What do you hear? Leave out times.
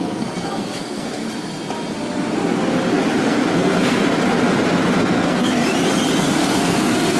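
Automatic tunnel car wash machinery running, a steady hum with several held tones.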